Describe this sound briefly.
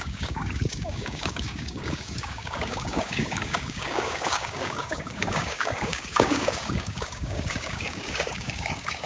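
Water sloshing and splashing as hands and knees move through shallow muddy water, with many small irregular splashes.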